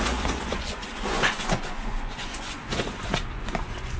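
Hands rummaging through a fabric tool bag: scattered clicks and knocks of tools shifting against each other, with rustling of the bag, over a low steady rumble.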